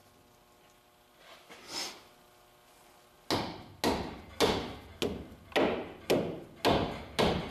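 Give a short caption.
A mallet striking a differential carrier to drive it, with its freshly pressed bearings and shims, into the Dana 44 axle housing: a few scattered knocks.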